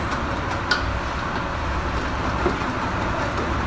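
Wire whisk beating cream in a stainless steel bowl: a rapid metallic clatter and swish, over a steady low rumble.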